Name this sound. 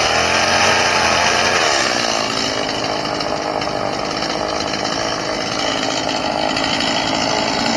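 chainsaw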